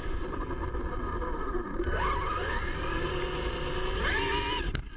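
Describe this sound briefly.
Electric RC monster truck (Traxxas E-Revo) heard from a camera mounted on the truck: a faint steady hum.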